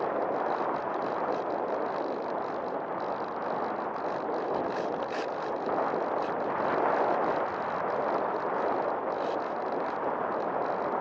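Air rushing over the onboard camera of a Bixler v1.1 foam RC plane in flight: a steady wind-like rush that swells near the start and again about halfway through, then eases.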